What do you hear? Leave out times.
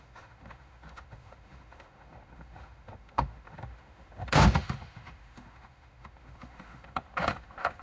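Plastic trim clips snapping loose, with knocks, as the upper dash trim panel of a 2014 Tesla Model S is pulled off by hand: about ten sharp snaps spread irregularly.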